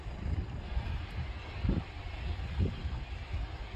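Wind buffeting the microphone in uneven gusts, a low rumble over a steady hiss.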